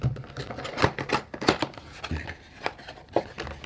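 A small, thin cardboard box being opened by hand: the tucked end flap is worked loose and the carton handled, giving an irregular run of sharp little clicks and scrapes.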